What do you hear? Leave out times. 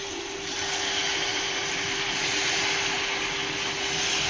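Fritters of palm-pulp batter deep-frying in hot oil in a kadai: a steady sizzle that grows louder for stretches as more batter goes into the oil.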